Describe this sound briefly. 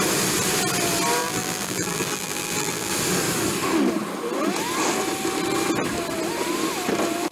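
Steady road and engine noise inside a moving vehicle's cabin, with a faint whine that wavers in pitch and swoops sharply a couple of times.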